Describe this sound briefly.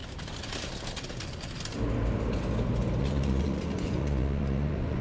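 Steady low rumble of vehicles or traffic.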